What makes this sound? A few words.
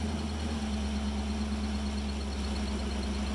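car engine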